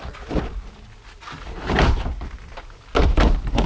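Plastic resin doors of a Rubbermaid Big Max storage shed being swung and shut: a hollow thud about two seconds in, then a quick run of knocks and rattles near the end.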